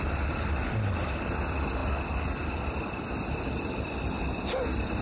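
Crickets chirping steadily, a high-pitched chirp repeating about twice a second. A short sound gliding downward in pitch comes near the end.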